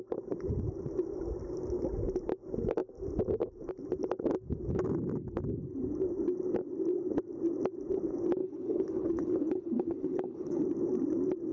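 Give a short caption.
Muffled underwater sound picked up by a camera while diving.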